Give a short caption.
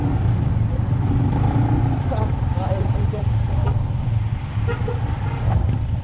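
Motor scooter engine running steadily at idle and low speed, a constant low hum, while people nearby talk over it.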